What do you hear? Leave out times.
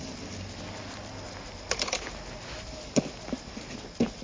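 A few scattered light clicks and knocks.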